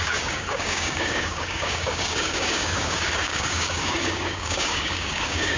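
Steady low wind rumble on the microphone, with grass rustling and swishing underfoot as the person filming walks through tall grass.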